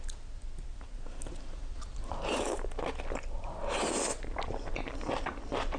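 Close-miked eating of Korean black bean noodles (jjajangmyeon): wet chewing with many small mouth clicks, and two louder, longer bursts about two and a half and four seconds in.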